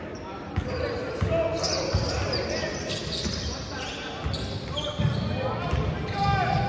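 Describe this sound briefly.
Basketball bouncing on a hardwood gym floor during play, with short high squeaks of sneakers and voices calling out, echoing in a large gym.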